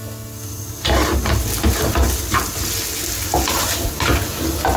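Rice vermicelli with cabbage and spring onions being stir-fried in a nonstick frying pan: a spatula scrapes and tosses the noodles in repeated strokes over a steady sizzle, starting about a second in.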